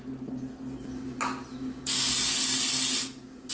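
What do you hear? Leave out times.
Aerosol cooking spray hissing onto a glass baking dish.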